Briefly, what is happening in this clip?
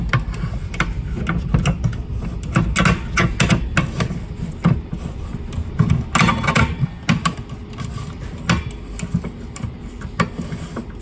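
Irregular small clicks and rattles of a folding hex key set being worked at a Siemens manual pull station to reset it.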